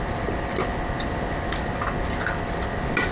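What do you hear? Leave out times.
Small tabletop clicks and taps from cups and food being handled during a meal: a few faint ticks and two sharp clicks.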